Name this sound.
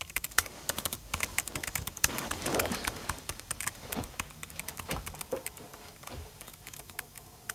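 clicks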